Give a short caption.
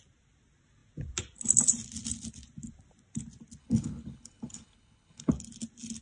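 Jewelry being handled on a cloth-covered table: a metal chain necklace and pendant clinking and rustling.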